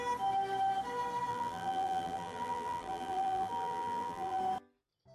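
Japanese ambulance's two-tone 'pee-poh' siren, alternating evenly between a higher and a lower note as the ambulance drives past. It cuts off suddenly near the end.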